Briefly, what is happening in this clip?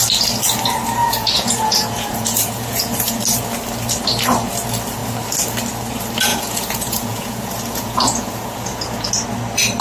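Metal tongs clicking and scraping against a ceramic-coated frying pan as fritters are turned and lifted from hot oil, over scattered crackles of frying oil.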